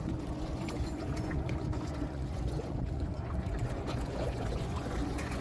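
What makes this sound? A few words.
wind and waves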